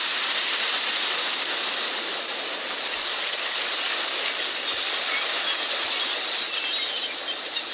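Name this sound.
ocean waves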